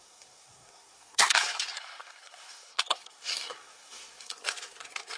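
A single rifle shot about one and a half seconds in, with a short echoing tail, followed by a few sharp clicks and rustling as the rifle is handled.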